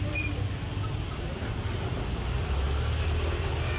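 Street ambience with a motorbike riding past, under a steady low rumble of wind on the microphone.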